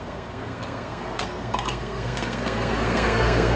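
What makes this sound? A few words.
plastic casing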